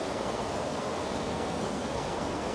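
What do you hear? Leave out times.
River water rushing steadily over a shallow, stony riffle.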